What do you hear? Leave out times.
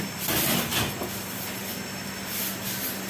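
Hand tools, pliers and a screwdriver, being set down on a wooden workbench: two short clattering knocks close together.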